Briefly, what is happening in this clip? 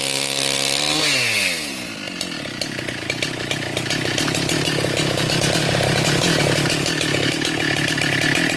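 Two-stroke chainsaw cutting into a fallen tree trunk.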